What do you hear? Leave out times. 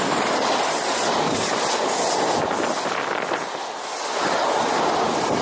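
London Northwestern Class 350 Desiro electric multiple unit passing the platform at speed.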